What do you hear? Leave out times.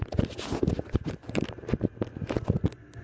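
Golf cart driving along a road.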